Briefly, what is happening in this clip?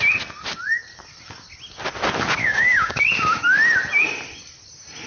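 Poksay (laughingthrush) giving clear, wavy whistled calls in two bouts, with a short pause between them, used to lure wild birds to the trap. A few sharp clicks and rustles of handling come through the calls.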